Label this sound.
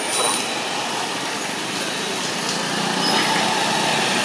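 vehicle engine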